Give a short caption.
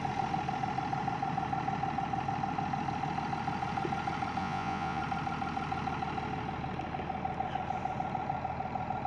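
A tractor's diesel engine idling steadily, with a fast, even pulsing beat.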